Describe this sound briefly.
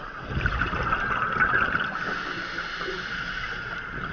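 Scuba diver breathing through a regulator, recorded underwater.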